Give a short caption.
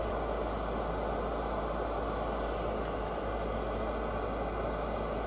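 Steady droning machine noise: an even rushing sound over a constant low hum, with no change in level.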